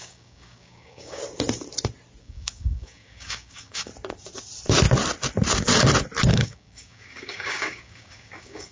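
Handling noise from a phone picked up and repositioned: rustling, scraping and knocks on its own microphone, loudest in a run of scrapes about five to seven seconds in.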